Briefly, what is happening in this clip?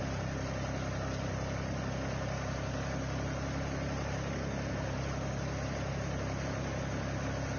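Massey Ferguson 135 tractor engine running steadily under way, heard close from the driver's seat, with no change in engine speed.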